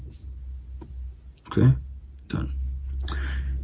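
A man's voice says "okay, done" briefly. Before it there are faint small clicks over a low steady hum.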